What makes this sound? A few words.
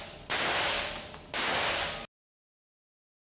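crack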